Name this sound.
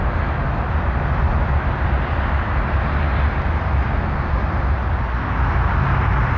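turboprop airliner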